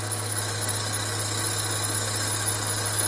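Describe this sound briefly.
Boxford lathe running with a steady hum while a facing tool takes a light cut across a thin aluminium plate held on a 3 mm stud, the plate vibrating under the cut.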